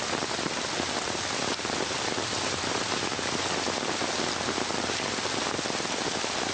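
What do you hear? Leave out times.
Heavy rain pouring down steadily onto trees and floodwater, a dense, even hiss that does not let up.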